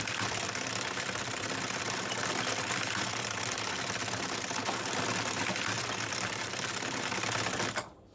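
Addi Express circular knitting machine being hand-cranked: its plastic needles and cam carriage clatter steadily as they run round, with three sharper clicks evenly spaced through the run.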